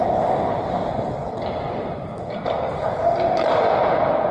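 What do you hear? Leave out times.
Pick-up ice hockey on a rink: skate blades scraping across the ice.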